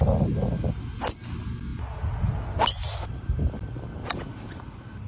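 Golf club striking a golf ball three times, sharp clicks about a second and a half apart, the last one the loudest.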